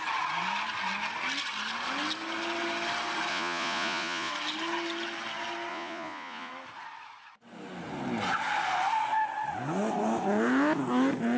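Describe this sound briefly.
Car engines revving hard up and down with tyre squeal and skidding as cars drift on a concrete floor.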